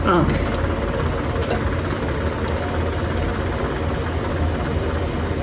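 A brief spoken "um", then a steady low background hum with a couple of faint ticks.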